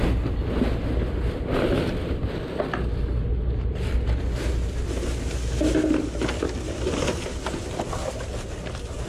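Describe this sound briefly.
Plastic trash bags and paper packing rustling and crinkling as gloved hands dig through them, in a continuous run of crackles, with a steady low hum underneath.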